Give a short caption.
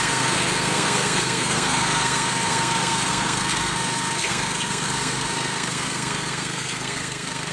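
Gravely Commercial 12 walk-behind tractor with a brush hog, its engine running steadily.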